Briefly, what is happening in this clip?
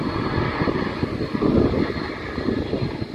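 Twin-engine jet airliner's engines rumbling steadily as it rolls along the runway, with a faint steady high whine above the rumble.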